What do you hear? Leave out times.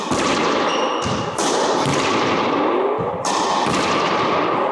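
A rubber ball struck with a racquet and rebounding off the walls and floor of an enclosed court.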